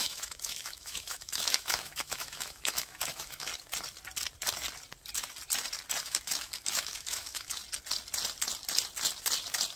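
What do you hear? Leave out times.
Brush bristles scraping and rubbing over the microphone: a dense, irregular crackle of fine scratches.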